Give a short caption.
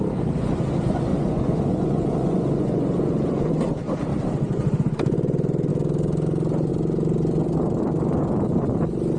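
Go-kart engine running and changing pitch as the kart drives laps on a wet track.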